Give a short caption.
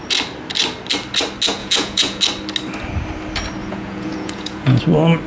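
Socket ratchet clicking in quick runs as a 12 mm bolt is undone.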